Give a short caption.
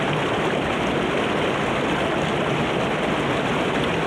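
Shallow river rushing over rocks and small rapids, a steady, even splashing rush of water.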